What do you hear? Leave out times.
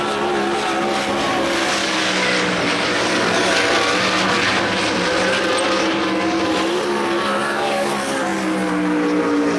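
Several racing engines running at a steady, near-idle speed, their pitch wavering a little, typical of sprint cars waiting in line.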